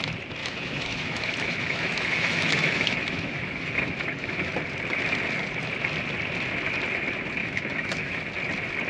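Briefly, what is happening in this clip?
Steady heavy rain falling in a thunderstorm, heard from inside a small camper as an even hiss with scattered drop clicks, swelling slightly a couple of times.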